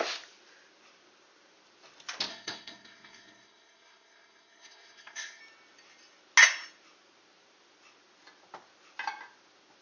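Scattered clinks and clatters of kitchen dishes and utensils being handled, with quiet gaps between. One clink rings briefly, and the loudest is a sharp clank a little past the middle.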